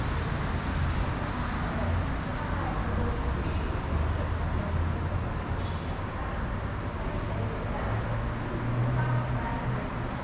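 Steady hum of a Daegu Metro Line 3 rubber-tyred monorail train and road traffic, with a low drone that grows stronger about seven and a half seconds in.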